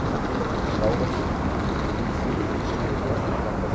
a group of Egyptian geese getting excited about the recordist, complaining from the distance
(Sony PCM D50)
1 August, ~22:00